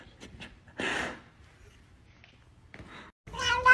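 A domestic cat's long, drawn-out meow begins near the end and slowly slides down in pitch. It is the loudest sound. It follows a short breathy rush about a second in and a few faint clicks.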